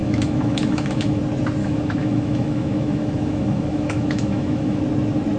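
Scattered light clicks and taps of kitchen utensils and dishes as food is served, over a steady low hum.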